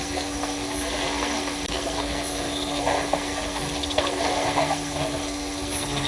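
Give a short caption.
African elephants drinking at a waterhole: irregular splashing and sloshing of water.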